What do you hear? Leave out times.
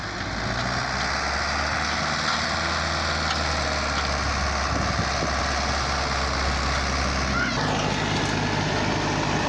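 Tractor diesel engine running steadily.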